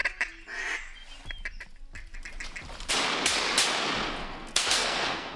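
Rapid duck quacking, a quick run of short calls, followed a little past halfway by several loud shotgun blasts in quick succession, the two biggest about a second and a half apart, each ringing out over open water.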